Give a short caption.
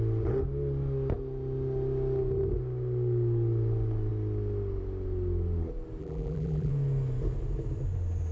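Ferrari 488 Spider's 3.9-litre twin-turbo V8 heard from inside the cabin, its note climbing and dropping several times as the car accelerates, shifts and slows.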